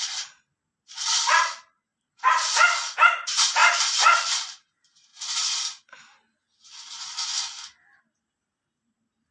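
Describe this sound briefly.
Young animals crying: about a dozen short, high, hoarse calls with brief silences between them, some with a clear wavering pitch.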